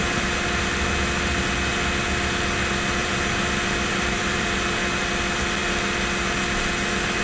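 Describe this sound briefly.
Steady room tone: a low electrical hum and hiss.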